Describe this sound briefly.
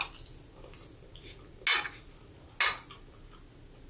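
Metal spoon clinking against a ceramic plate, four short sharp clinks.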